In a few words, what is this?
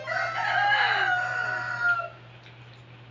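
rooster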